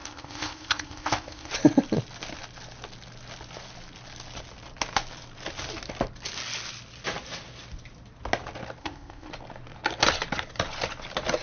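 Plastic shrink wrap on a trading card box crinkling and tearing as it is pulled off by hand, in irregular crackles.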